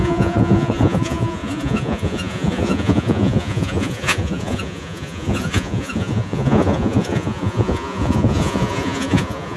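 A motor vehicle running along a road, with scattered knocks.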